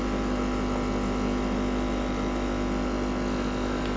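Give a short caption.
Polaris PACM 2060AC automatic coffee machine running steadily as its pump forces coffee out of the spout into the cup.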